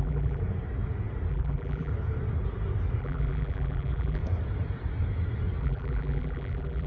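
Distant Airbus A319-132 with IAE V2500 engines rolling out on the runway just after touchdown, heard as a steady low rumble.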